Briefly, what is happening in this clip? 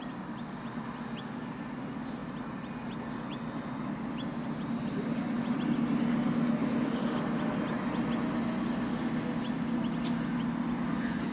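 Diesel-electric freight locomotives working hard as they pull a heavy train away from a signal.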